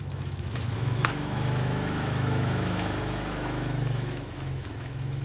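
A motor vehicle's engine hum that swells and then eases off, like a vehicle going past. Two sharp clicks are heard about half a second and a second in.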